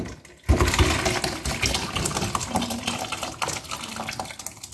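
Cooked vegetables and their cooking liquid poured out of a stainless steel pressure-cooker pot into a bowl, splashing steadily, starting about a second in.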